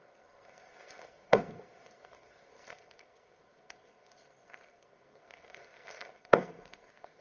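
Two sharp thuds about five seconds apart: a 'Diablo' throwing tool, 38 cm and 541 g, striking and sticking into wooden log-round targets. Fainter scuffs and clicks between.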